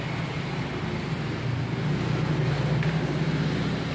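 Steady low rumble of a running engine over background noise. It grows a little louder a little past the middle, with one light click about three seconds in.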